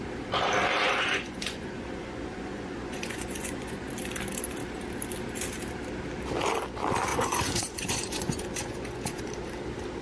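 A bunch of metal house and car keys jangling and clinking as they are handled and hung on a bag's key-fob clip. It comes in several short bursts, loudest about a second in and again around seven seconds in.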